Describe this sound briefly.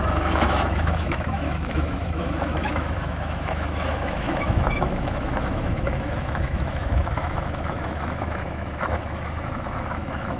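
Toyota Hilux camper truck's engine running as it pulls away over a dirt track, its low hum fading as it drives off.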